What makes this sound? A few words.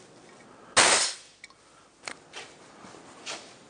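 air release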